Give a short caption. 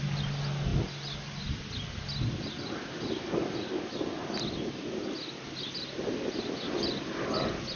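Birds chirping over and over across an open field, with a steady low hum.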